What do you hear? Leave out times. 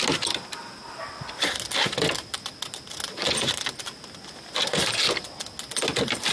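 A Boston terrier's metal collar tags jingling and clinking in irregular bursts as the dog moves about and noses at the cicada, with clicks of its claws on the deck boards.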